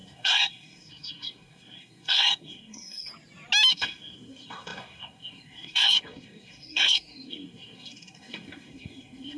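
Parakeets giving five loud, short, harsh calls at irregular intervals of one to two seconds, over fainter chirps and chatter from the flock.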